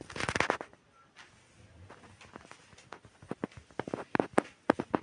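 Stainless-steel electric kettle being handled on its base: a quick rattle of clicks about half a second in, then a run of sharp clicks and knocks of plastic and metal.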